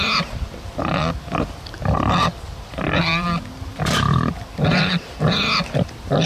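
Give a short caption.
Bunte Bentheimer (Bentheim Black Pied) pigs grunting right up close.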